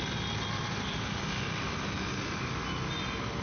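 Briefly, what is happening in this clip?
Road traffic running steadily.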